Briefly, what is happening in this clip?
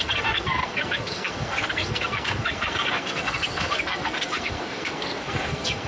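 Stripe-throated bulbuls giving dense, rapid runs of short, sharp chirping calls. A territorial wild bird is answering a caged decoy as a challenge.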